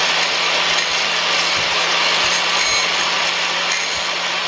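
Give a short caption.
4-inch angle grinder with a new grinding wheel running and grinding the steel teeth off an arbor press's gear-rack ram, a steady motor hum under harsh continuous grinding.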